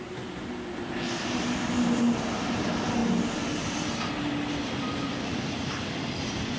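Two EF64 electric locomotives, double-headed, running through a station at speed with a train of tank wagons: the rail noise swells sharply about a second in as the locomotives come level, then carries on as the steady noise of the tank cars' wheels on the rails.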